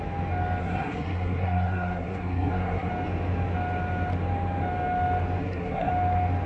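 Steady low drone of heavy port machinery, with a two-tone warning alarm alternating between a higher and a lower note about once a second.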